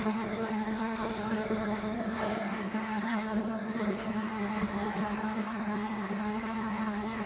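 3DR IRIS+ quadcopter's four electric motors and propellers whirring steadily at close range, as heard by the drone's own onboard camera. About two and a half to three and a half seconds in, the pitch dips and wavers briefly as the motor speeds change, then settles again.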